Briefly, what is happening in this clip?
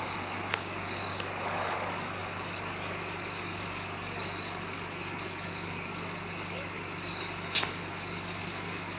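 Crickets chirring steadily over the low, steady hum of an engine running, likely the wrecker pulling the truck up the slope. A few sharp clicks break through.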